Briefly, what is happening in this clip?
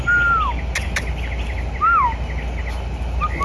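Wild birds chirping and singing in quick runs of repeated high notes over a steady low background hum.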